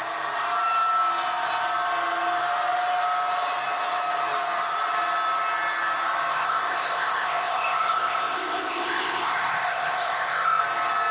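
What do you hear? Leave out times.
Horizontal band sawmill running steadily, its blade cutting lengthwise through a large squared timber with a continuous whine.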